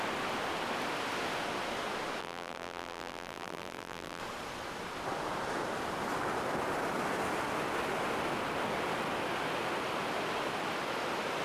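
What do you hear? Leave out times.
Ocean surf breaking and washing up a sandy beach, a steady rush of noise.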